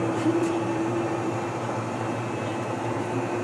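Van de Graaff generator's motor running steadily as it drives the charging belt, a steady hum with a faint tone above it, while the dome charges up.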